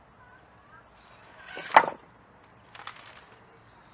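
A 1/10 scale RC rock crawler on steel wheels knocking against stone as it climbs over rocks. There is one sharp clack about two seconds in, the loudest sound, then a few lighter clicks about a second later.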